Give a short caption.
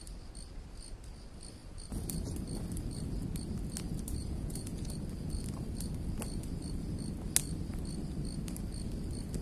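Insects trilling steadily and faintly, with scattered snaps of dry sticks being handled.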